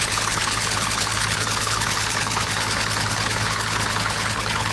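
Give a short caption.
Tractor engine idling steadily, with an even low hum that does not change.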